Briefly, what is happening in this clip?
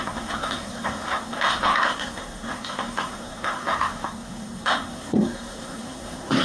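Scattered sharp plastic clicks and knocks from a toy fire engine as its ladder is raised and swung round.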